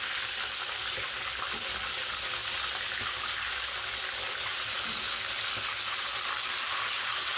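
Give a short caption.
Flour-dusted sardines sizzling and crackling in hot oil in a frying pan as they are turned over with forks.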